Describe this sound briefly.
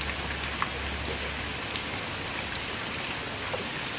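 Steady rain falling on shallow standing water: a dense, even patter of drops splashing on the surface, with a few louder single drop hits scattered through.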